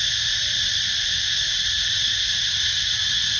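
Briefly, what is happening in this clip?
Steady insect chorus drone in tropical woodland, with a few faint short calls now and then.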